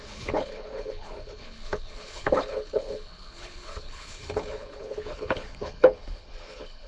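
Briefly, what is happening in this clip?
Irregular light knocks and clicks of wooden objects, with stretches of rubbing or scraping.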